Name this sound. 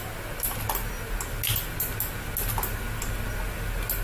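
computer mouse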